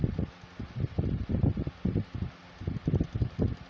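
Moving air from a ceiling fan buffeting the phone's microphone: irregular low rumbles, several a second, over a steady fan hum.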